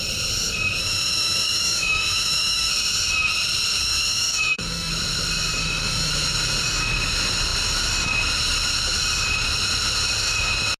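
Steady high-pitched buzzing drone of a tropical insect chorus, pulsing slightly, over a low rumble. It breaks off for an instant about four and a half seconds in and again near the end.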